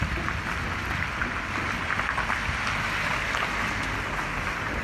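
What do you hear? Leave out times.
Heavy rain with small ice pellets pattering on wet pavement as a dense hiss full of tiny ticks.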